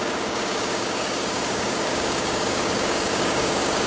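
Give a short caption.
MG-42-pattern belt-fed machine guns firing long, continuous bursts at their very high rate of fire, about 1,500 rounds a minute, in several clips back to back.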